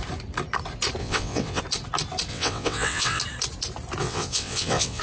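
A girl beatboxing: a quick, uneven string of sharp mouth clicks and short hissing pops, several a second.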